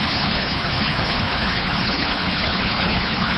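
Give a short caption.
Heavy diesel engines running steadily, with tyre and road noise, as a superload's long multi-axle trailer rolls slowly past.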